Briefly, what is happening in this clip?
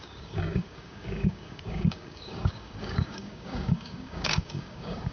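Lions at a waterbuck kill growling in short, low, irregular grunts.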